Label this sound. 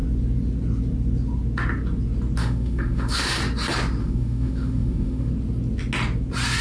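power screwdriver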